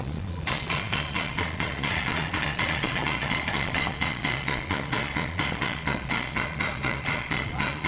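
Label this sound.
hammer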